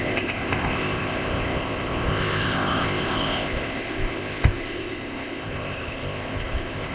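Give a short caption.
Honda CRF230F dirt bike's single-cylinder four-stroke engine under way.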